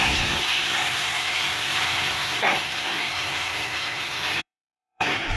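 Onion paste and sliced onions sizzling as they fry in hot oil in a frying pan, stirred with a spatula. There is a single sharp knock about two seconds in, and the sound drops out briefly near the end.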